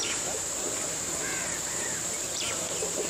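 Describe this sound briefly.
Countryside ambience: a steady high-pitched insect drone with scattered short, falling bird chirps.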